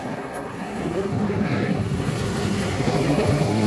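Road vehicle going by on the street, a low engine and tyre rumble that grows steadily louder from about a second in.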